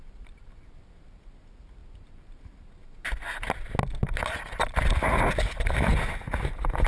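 Loud rustling and knocking right at the microphone of a hand-held action camera as it is gripped and turned, starting about two and a half seconds in and cutting off suddenly some four seconds later.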